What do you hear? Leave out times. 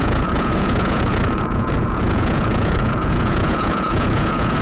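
Vehicle driving along a road: loud, steady engine, tyre and wind noise on a dashcam's microphone.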